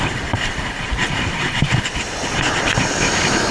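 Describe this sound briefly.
Steady wind and surf noise on the microphone, broken by scattered sharp clicks and knocks.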